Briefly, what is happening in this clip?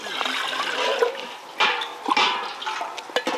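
Gram-flour (besan) batter being mixed by hand in a large steel bowl as water is added, with wet squelching and sloshing in irregular strokes.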